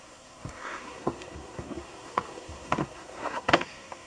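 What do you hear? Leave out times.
Handling noise: scattered light knocks and clicks as a wooden disc and a pyrography pen are moved about on a wooden table.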